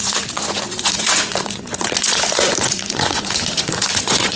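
Two sealed trading-card pack wrappers being torn open and crinkled by hand: irregular crackling and rustling throughout.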